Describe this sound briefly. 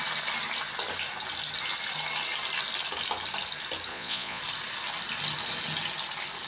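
Paneer pieces sizzling as they go into hot mustard oil in a kadai.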